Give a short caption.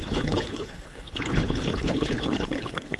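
Scuba diver breathing through a regulator underwater, slow and regular.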